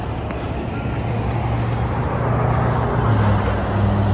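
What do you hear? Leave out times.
A steady low hum over a hiss, like a vehicle running close by, slowly growing louder.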